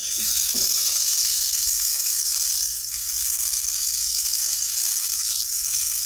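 Olive oil and butter sizzling in a hot skillet as the butter melts. The sizzle starts suddenly under half a second in and then carries on as a steady hiss.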